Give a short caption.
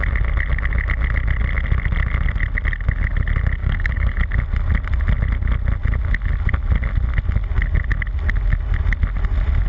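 Single-engine propeller aircraft in flight: steady engine and propeller drone with wind rushing over an externally mounted camera.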